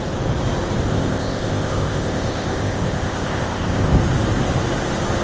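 Surf breaking on the beach, a steady rushing noise, with wind buffeting the microphone.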